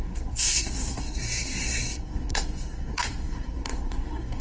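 Bottle of sparkling water being twisted open, the carbonation hissing out for about a second and a half. A few sharp clicks follow.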